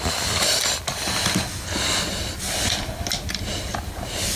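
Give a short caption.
LEGO bricks being handled and fitted together: scattered sharp plastic clicks, with soft scraping and rubbing of the bricks between them.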